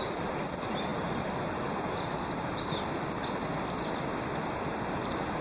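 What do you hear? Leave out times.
Small songbirds chirping: a busy stream of short, high calls over a steady outdoor background hiss.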